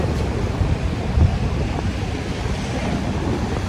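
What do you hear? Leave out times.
Ocean surf washing onto a sandy beach, heard as a steady rush.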